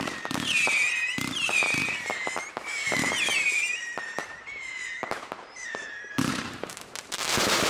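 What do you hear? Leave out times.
Chained consumer firework cakes firing fan-shaped volleys.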